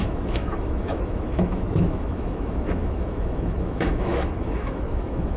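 A few scattered light knocks and clicks of a kitchen knife and a potato on a plastic cutting board, the sharpest about two seconds in, over a faint low hum.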